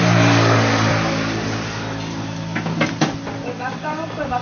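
A vehicle's engine hum with road noise, loudest at first and fading away as it passes. A sharp metal clank comes about three seconds in, and faint voices near the end.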